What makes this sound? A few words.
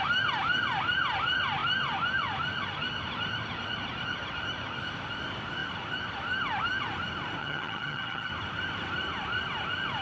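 ambulance siren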